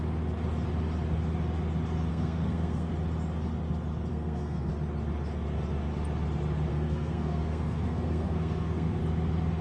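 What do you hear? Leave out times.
Engine and road noise heard inside the cab of an old car driving at a steady speed. The engine's drone holds steady, its pitch rising a little a couple of times.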